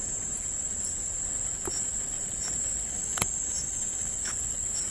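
Crickets trilling in one steady high-pitched drone, with a few faint clicks.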